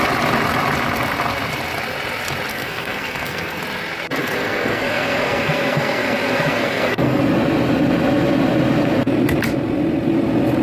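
Steady hiss and hum of pots cooking on a stove: a steaming pot of chickpeas just covered with boiled water, then a simmering tomato stew, in short cuts. About nine seconds in there is a sharp click, and two lighter clicks follow near the end as the pressure cooker's lid is handled.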